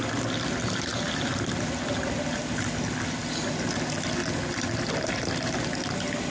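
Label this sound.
pouring water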